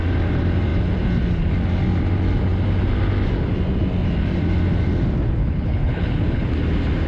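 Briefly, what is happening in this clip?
Hero Xpulse 200's single-cylinder four-stroke engine running as the motorcycle is ridden along a dirt track, rising and falling in pitch several times with throttle and gear changes over a steady rushing noise.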